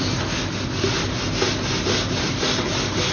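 Whiteboard duster wiping marker off a whiteboard, a faint run of quick, repeated back-and-forth rubbing strokes.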